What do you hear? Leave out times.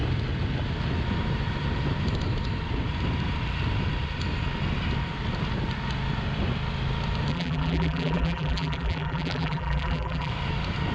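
Yamaha Ténéré 700's parallel-twin engine running steadily as the bike rides a grassy track, with tyre and wind noise underneath.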